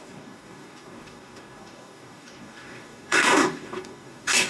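Glass lid of a rice cooker set down on its aluminium inner pot: a sudden ringing clatter about three seconds in, then a second, shorter clink about a second later as it settles.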